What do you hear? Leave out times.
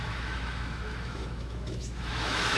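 A man breathing hard under the strain of heavy leg press reps.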